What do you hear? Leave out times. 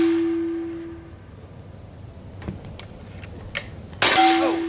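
Steyr LG110 PCP air rifle firing.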